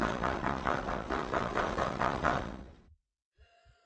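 Rapid, loud pounding on a door, about four knocks a second, fading out about three seconds in.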